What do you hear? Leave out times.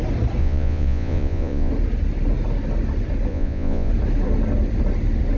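Steady low rumble of a passenger ferry's engines under way, with a rushing wash of water and air over it.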